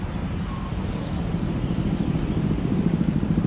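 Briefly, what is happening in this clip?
Street traffic heard from a moving vehicle: a steady low engine and road rumble with motorbikes passing close, swelling and easing.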